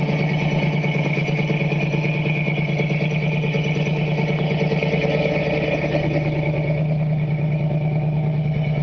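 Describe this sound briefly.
The built 400M V8 of a 1978 Ford Bronco idling steadily while warming up after a very cold start. It has a custom Crower cam, headers and a 3-inch exhaust with X-pipe and Flowsound mufflers.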